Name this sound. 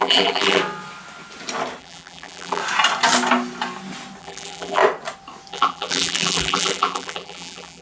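chop saw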